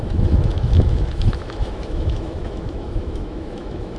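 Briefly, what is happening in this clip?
Wind buffeting the microphone of a bicycle-mounted camera while riding, an uneven low rumble.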